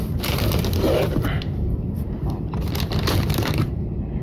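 Cardboard box being handled and its flaps opened: two spells of rustling and scraping, one starting just after the beginning and another about three seconds in.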